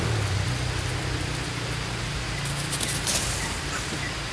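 Steady outdoor background noise with a low hum that fades in the first second, and a brief faint crackle of rustling about three seconds in.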